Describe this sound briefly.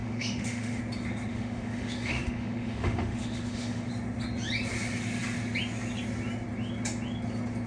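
Caged canaries chirping, many short calls one after another, over a steady low hum.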